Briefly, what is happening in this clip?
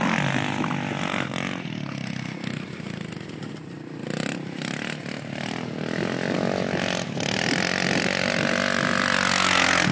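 Sport quad (ATV) engines revving hard as the quads ride and pass on a dirt track. The pitch rises and falls with the throttle, and there are several loud passes that swell and fade.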